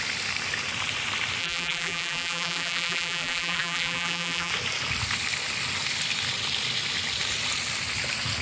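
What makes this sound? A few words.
fountain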